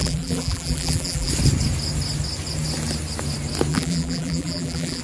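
A cricket chirping steadily in even high pulses, about four a second, over low rustling and handling noise.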